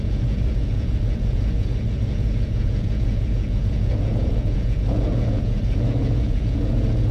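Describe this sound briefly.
Race car engine idling loudly, heard from inside the cockpit, a steady low rumble.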